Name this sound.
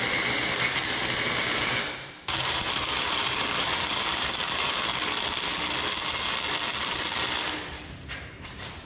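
welder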